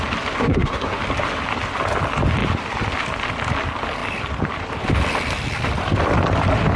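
Mountain bike rolling down a dry dirt and gravel trail: tyres crackling over loose stones, with scattered rattles and knocks from the bike over the bumps and a louder thump about half a second in.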